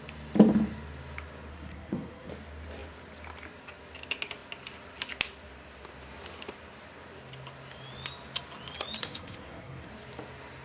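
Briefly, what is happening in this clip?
Small clicks and taps of needle-nose pliers twisting a thin copper wire to secure a rubber balloon over a small can part.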